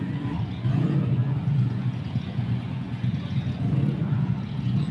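Many small motorcycles and scooters riding past in a continuous stream, their engines blending into a steady, loud drone.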